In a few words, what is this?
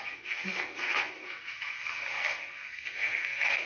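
hair washing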